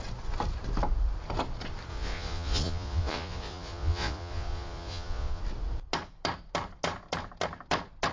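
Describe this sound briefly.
Hammer driving nails into wood: scattered knocks.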